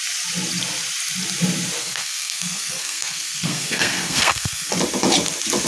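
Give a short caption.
Chopped onions, green chillies and curry leaves sizzling steadily in hot oil in a pan while a metal spatula stirs them.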